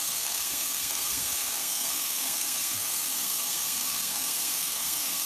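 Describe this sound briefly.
Graco Mark V airless sprayer's spray gun hissing steadily as it atomises finish compound for a level five drywall finish, with a faint steady whine underneath.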